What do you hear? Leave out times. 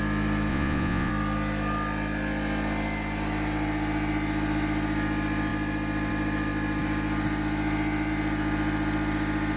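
Air compressor running steadily while air hisses through the hose chuck into a drag slick being inflated and seated on its wheel.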